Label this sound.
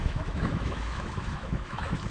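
wind and waves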